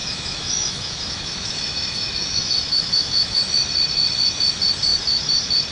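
Insects chirping: several steady high trills, joined from about two seconds in by a louder chirp repeating about four times a second that stops about five and a half seconds in.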